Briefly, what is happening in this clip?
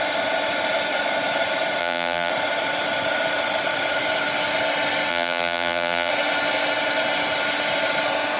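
Embossing heat tool running steadily: a rush of hot air with a few constant whining tones, melting embossing powder on stamped cardstock.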